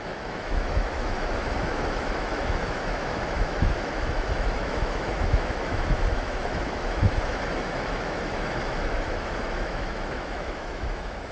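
Small waves washing onto a pebbly beach at low tide, a steady rushing hiss with occasional low thumps.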